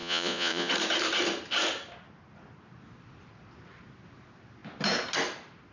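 Cordless impact wrench hammering in a rapid string of short bursts, backing out a fender bolt whose welded-on nut has broken free; the bursts stop about two seconds in, and two more short bursts come about five seconds in.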